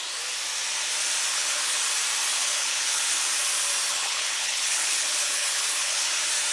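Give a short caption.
A cordless drill spins an abrasive disc against the inside of a 6-inch carbon steel pipe end, giving a steady whine with a grinding hiss.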